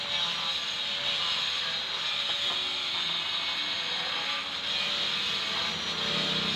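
A power tool running steadily on stone, making a loud, even, high-pitched hiss.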